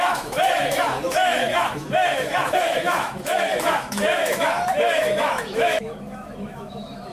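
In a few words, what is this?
crowd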